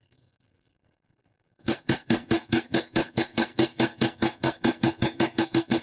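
A rapid run of light, evenly spaced knocks, about five or six a second for some four seconds, as a hand-held block taps the motor into the yellow plastic housing of an old electric chainsaw, seating it in place. Each knock has a short ring.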